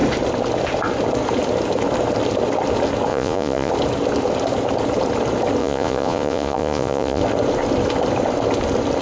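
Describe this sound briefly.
A pot of thick Jamaican red peas soup boiling, with a steady bubbling and many small pops breaking the surface.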